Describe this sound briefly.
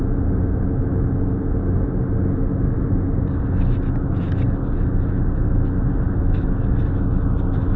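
Steady engine and road noise inside a car driving at motorway speed, with a constant low hum.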